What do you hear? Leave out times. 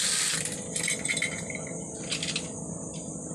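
A bicycle being handled.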